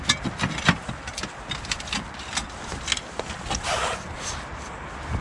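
Footsteps and scuffs of people clambering over clay roof tiles: a quick run of clicks and knocks, with a longer scrape about four seconds in, over a steady low rumble.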